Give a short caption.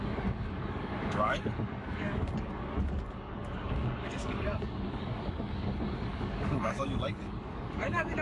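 Steady road and engine noise inside a moving car's cabin, with quiet talking at times.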